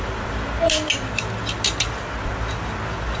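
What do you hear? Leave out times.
Sharp plastic snips of a hobby nipper cutting model-kit parts off their runners.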